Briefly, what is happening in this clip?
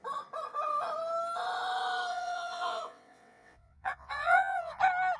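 Several roosters crowing one after another, each a drawn-out cock-a-doodle-doo, about eight crows in all, separated by short gaps.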